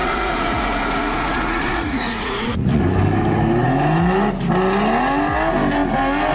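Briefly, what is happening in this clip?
Toyota JZ straight-six drag cars revving hard and accelerating. The engine pitch climbs, wavers and drops back several times.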